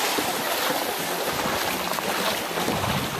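Steady rush of shallow river water, with splashing from legs wading through it.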